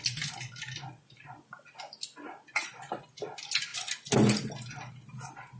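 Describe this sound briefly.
Caramel popcorn being eaten close to the microphone.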